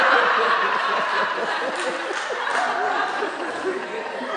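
An audience laughing, many voices together, loudest at the start and slowly dying down.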